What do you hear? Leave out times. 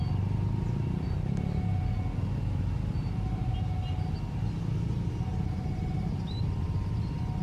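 Steady low rumble of road traffic and a taxiing Boeing 737's jet engines, with a faint engine whine coming and going. There are scattered faint bird chirps.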